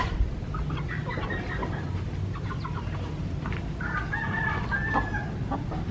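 Young ayam kampung (Indonesian native village chickens) clucking softly while foraging. About three and a half seconds in comes a high, drawn-out crow-like call that lasts about a second.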